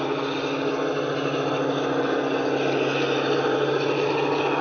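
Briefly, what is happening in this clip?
DCC sound decoder in a Dapol Class 52 'Western' model locomotive playing the SWD recorded sound of its twin Maybach diesel engines through an EM1 speaker. The engine runs steadily and grows louder as the locomotive approaches.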